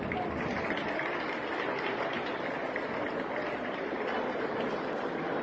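A crowd applauding steadily.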